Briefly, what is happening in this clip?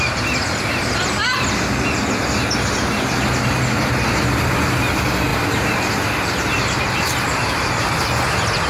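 Outdoor ambience: a steady hiss with birds chirping.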